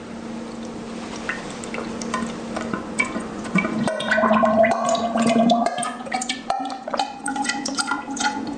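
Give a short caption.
Fork oil glugging out of a plastic bottle into a motorcycle fork tube, each gulp of air into the bottle making a short gurgle. Under it, a hollow tone rises steadily in pitch as the tube fills.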